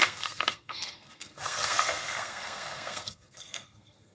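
Textbook page being turned: paper rustling and flapping at the start, a few light handling clicks, then a longer, even paper rustle from about a second and a half to three seconds in.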